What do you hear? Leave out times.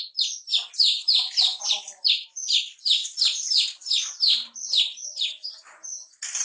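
Young chicks peeping.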